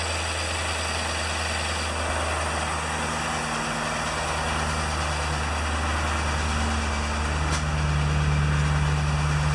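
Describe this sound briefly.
BMW N62B44A 4.4-litre 32-valve V8 running steadily at raised revs, heard from the open engine bay.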